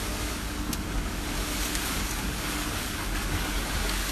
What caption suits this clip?
Soundscapes > Other
Boat Ride, Chao Phraya River, Bangkok, Thailand (Feb 22, 2019)
Soundscape from inside a taxi boat on the Chao Phraya River. Includes water movement, boat motor hum, and distant city noise.